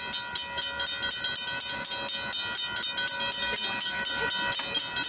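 Railroad grade-crossing bell ringing rapidly and evenly, about four to five strikes a second, as the crossing signal warns of an approaching train.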